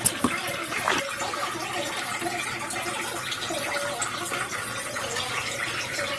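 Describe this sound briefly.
Soft rustling and crackling as rooted cuttings are pulled out of damp potting soil in a foil tray and the roots are handled, with scattered small clicks over a steady hiss.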